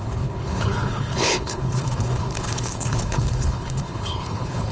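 Light hand-handling sounds of smashed garlic cloves being peeled, the papery skins crackling, with one brief, louder crackle about one and a half seconds in, over a low steady hum.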